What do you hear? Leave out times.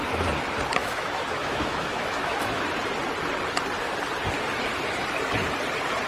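A creek running steadily, a continuous wash of flowing water, with a few faint clicks over it.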